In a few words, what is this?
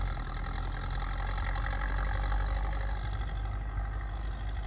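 engine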